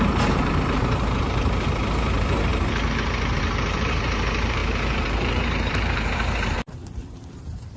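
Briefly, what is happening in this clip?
A car-transporter truck's engine running steadily at idle, with a constant low hum under a hiss.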